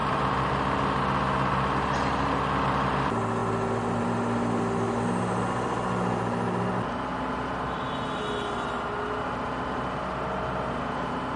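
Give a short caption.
Truck-mounted crane's engine running steadily as it hoists a load on its hook.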